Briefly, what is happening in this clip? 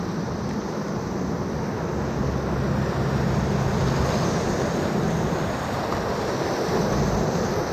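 Whitewater rapids rushing around a kayak, with wind buffeting the camera microphone.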